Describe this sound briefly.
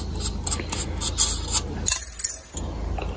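Hands handling brake booster parts.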